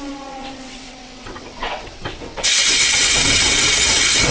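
Odakyu 1000 series train's Mitsubishi GTO inverter whine falling in pitch under braking and fading out as the train comes to a stop, followed by a few clunks. About two and a half seconds in, a loud burst of compressed-air hiss runs for about two seconds, typical of brake air being released at the stop.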